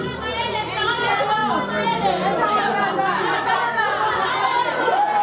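Voices talking, several at once: speech and chatter only.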